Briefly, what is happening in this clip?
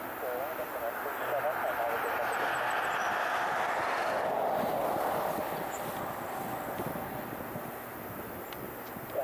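Boeing 767-200's twin jet engines at takeoff thrust.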